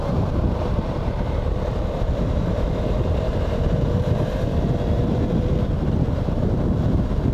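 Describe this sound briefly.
KTM 390 motorcycle's single-cylinder engine pulling away and accelerating.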